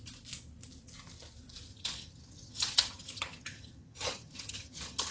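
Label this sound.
shrink-wrap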